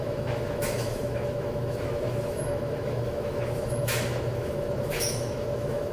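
Hands handling a cardboard snack carton and its plastic straw, giving a few scattered light ticks and rustles over a steady low hum.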